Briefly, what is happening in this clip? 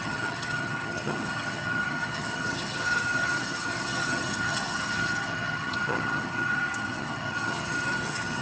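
Fire appliances' engines and pumps running in a steady drone, with a constant high whine over it and a few faint clicks.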